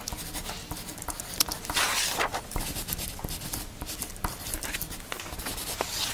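Pencil writing on paper: scratchy strokes with small taps of the lead, a few longer strokes standing out.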